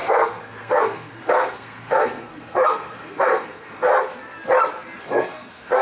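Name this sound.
dog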